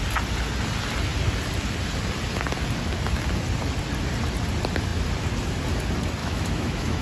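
Heavy rain falling steadily on wet pavement, an even hiss, with a few sharp ticks of drops or steps here and there.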